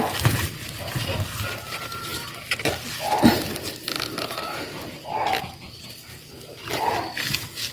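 Hand scraping and rustling through loose garden soil, with a few short animal calls in the background.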